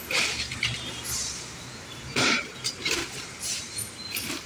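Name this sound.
axe chopping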